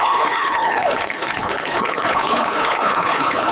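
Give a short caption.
A crowd cheering and clapping.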